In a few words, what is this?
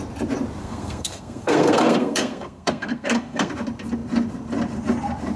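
ratchet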